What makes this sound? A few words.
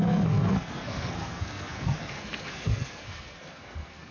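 lion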